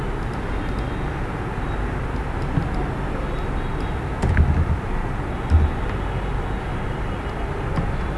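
Steady room noise and microphone hiss with a low hum, broken by a couple of soft low thumps around the middle and a few faint clicks.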